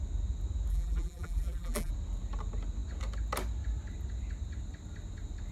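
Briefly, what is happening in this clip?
Soldering iron melting through the hard plastic of a 2-litre soft drink bottle.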